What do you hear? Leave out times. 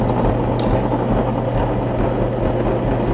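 Drill press motor running steadily with a 3/8-inch solid carbide bit turning.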